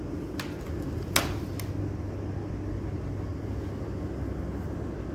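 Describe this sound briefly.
A steady low mechanical hum, with a few short sharp clicks.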